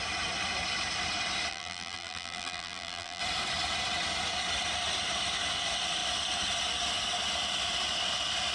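Steam locomotive approaching from a distance, heard as a steady rushing noise that slowly grows louder as the train draws nearer.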